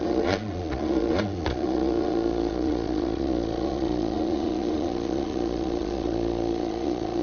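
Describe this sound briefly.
KTM RC16 MotoGP bike's V4 race engine warming up on its stand.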